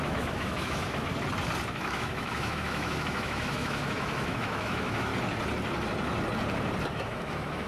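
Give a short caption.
Diesel bus engine running close by: a steady, loud low throb.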